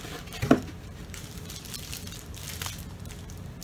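Packaging being handled: a plastic bag crinkling and cardboard rustling as a plastic-wrapped diffuser is pulled out of its box, with one short, louder knock just under a second in.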